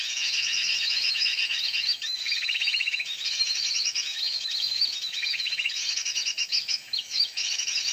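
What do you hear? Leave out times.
Dense, unbroken chirping and twittering of many small birds.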